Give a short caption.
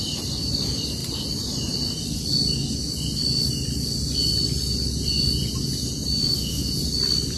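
Night insect chorus of crickets.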